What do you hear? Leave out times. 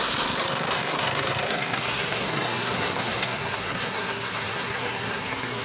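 Go-kart engines running as karts drive around the track.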